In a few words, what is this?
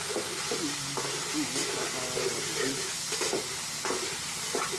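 stir-frying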